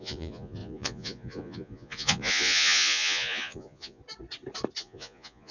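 Scattered light clicks and rattles from a Princess 300 manual typewriter's mechanism being worked. There is a sharp click about two seconds in, followed right away by a breathy hiss lasting just over a second, the loudest sound here.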